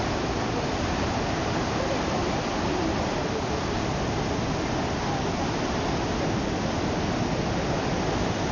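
Victoria Falls' huge curtain of falling water making a loud, steady, unbroken rush.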